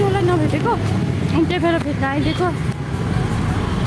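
A young woman talking, over a low steady rumble in the background.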